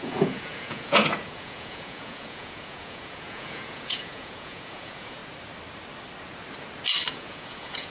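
Steel parts of a Rogers & Spencer percussion revolver clinking and knocking together as they are handled and fitted during reassembly. It comes as a few scattered metallic clicks, the loudest about seven seconds in and a quick pair near the end.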